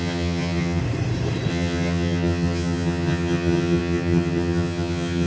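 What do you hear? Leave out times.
Double-stack intermodal freight cars rolling past: a steady rumble of steel wheels on rail.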